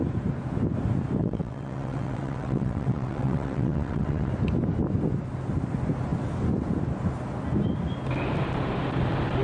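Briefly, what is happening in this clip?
Wind buffeting a handheld camera's microphone: a gusty low rumble that surges irregularly, over a steady low hum.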